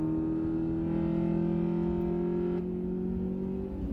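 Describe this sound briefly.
Honda Prelude's G23 four-cylinder engine (F23 block, H22 head), heard from inside the cabin.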